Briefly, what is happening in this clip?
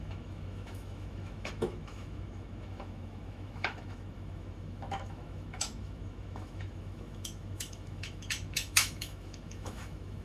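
Scattered metallic clicks and clinks of hand tools and small engine parts being handled during the teardown of a 50cc scooter engine.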